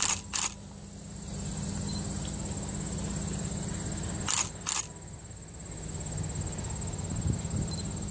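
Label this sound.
ship engine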